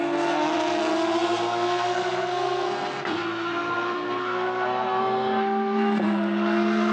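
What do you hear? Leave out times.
Porsche 992 GT3 R race car's naturally aspirated 4.2-litre flat-six accelerating hard through the gears, the revs climbing and dropping sharply at each of about five quick upshifts.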